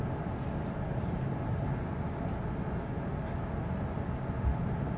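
Steady running noise inside a Taiwan Railways Fu-Hsing passenger coach as the train moves: a continuous rumble from wheels and rails with a faint steady hum, and a light knock about four seconds in.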